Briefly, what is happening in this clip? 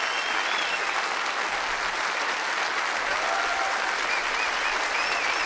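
A large audience applauding, a dense, steady standing ovation, with a few faint high calls heard over the clapping.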